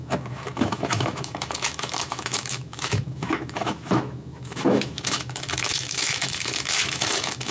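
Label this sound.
card pack wrapper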